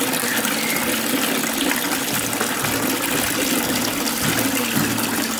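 Water pouring into a koi pond from an inlet, a steady splashing gush.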